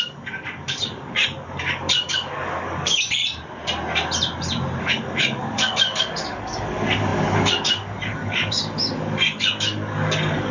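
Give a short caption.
Young long-tailed shrike (cendet) in a cage, just starting to sing: a dense, continuous chatter of short, sharp chirps and squawky notes. A steady low rumble runs underneath.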